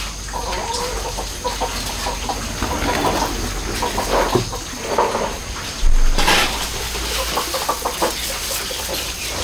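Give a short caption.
Chickens clucking on and off in the background, with scattered sharp knocks and clicks from a clay pot being handled on a wooden table and pruning shears cutting herb stems.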